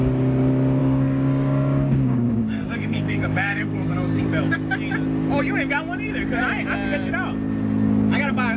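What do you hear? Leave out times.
K20/K24 all-motor four-cylinder in a K-swapped Acura Integra under hard acceleration, heard from inside its stripped cabin.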